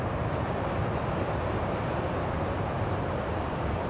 Viskenai, Lithuania, wind in abandoned cemetery
old abandoned cemetery. nothing left, just fallen wooden cross and walls buit of stones. very strong wind
Utenos apskritis, Lietuva, April 2020